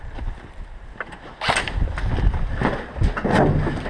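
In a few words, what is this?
airsoft gun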